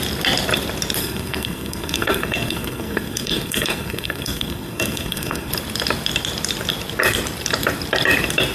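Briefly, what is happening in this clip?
Carbonated water fizzing in a glass mug: scattered small pops and crackles of bursting bubbles at an irregular pace.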